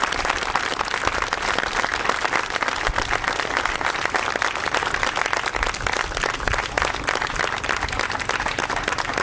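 A small group of people applauding, many hands clapping steadily.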